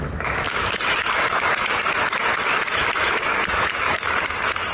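Audience applauding: a dense patter of many hands clapping that starts about half a second in and eases off near the end.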